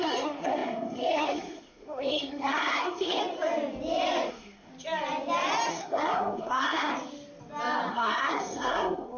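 A group of young children singing together in short phrases, with brief pauses between lines.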